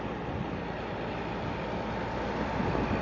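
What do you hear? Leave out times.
Distant AH-64 Apache attack helicopter flying by: a steady rotor and turbine drone mixed with wind noise, slowly growing louder.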